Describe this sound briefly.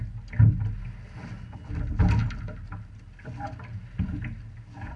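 OK Dinghy sailing under way: uneven rumbling wind and water noise on the boat-mounted microphone, with irregular knocks and slaps from the hull and rigging.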